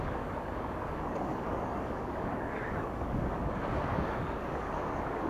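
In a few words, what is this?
waves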